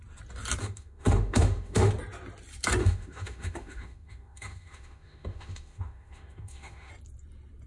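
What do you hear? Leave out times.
Kitchen knife cutting into a whole sea mullet on a wooden cutting board.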